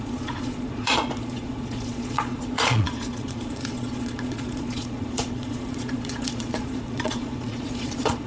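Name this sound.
pot and jars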